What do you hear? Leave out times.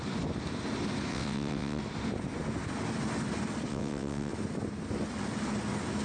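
Wind buffeting the microphone over the steady rush of sea water around a moving whale-watching boat.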